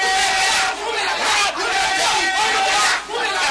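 A preacher shouting in a loud, impassioned voice, drawing out long held cries.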